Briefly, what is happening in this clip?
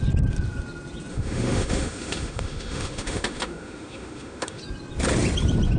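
Low, uneven rumbling noise on the microphone, with a few short, faint chirps from European goldfinches and a faint steady whine that wavers slowly up and down in pitch.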